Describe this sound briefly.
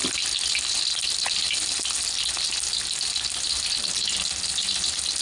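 Red arowana steaks deep-frying in hot oil in a wok.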